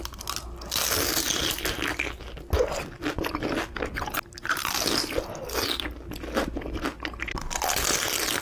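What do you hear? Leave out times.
Close-up crunching and chewing of crispy deep-fried beef large intestine (daechang).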